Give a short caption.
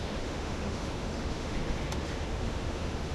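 Steady outdoor background noise with faint, scattered bird chirps and a few soft clicks.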